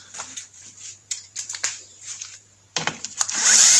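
Light clicks and knocks of tool handling, then about three and a half seconds in a cordless drill-driver spins up with a steady whine, backing out a screw from the engine's top housing.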